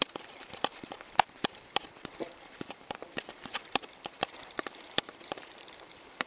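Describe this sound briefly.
Mountain bike rolling fast over a bumpy dirt trail, heard through a handlebar-mounted camera: irregular sharp knocks and rattles over a steady rolling hiss.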